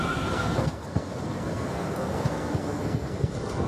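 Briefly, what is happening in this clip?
South West Trains Class 450 Desiro electric multiple unit running in along the platform.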